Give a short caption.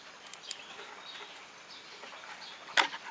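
Steady rain falling on foliage and roof tiles, an even hiss with scattered sharp drops and drips.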